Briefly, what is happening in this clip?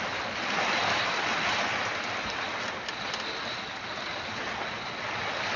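Heavy rain and strong gusting wind beating on a motorhome's windscreen and body, heard from inside the cab: a steady dense hiss that swells and eases slightly, with a few faint drop ticks.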